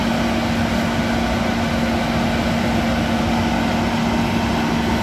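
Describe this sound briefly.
Steady hum and whine of a parked Boeing 737 jet and its connected ground support equipment at the stand, running unchanged at a constant level while the aircraft waits for pushback.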